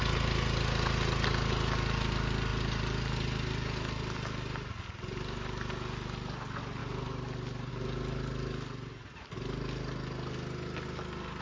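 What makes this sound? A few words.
scooter engine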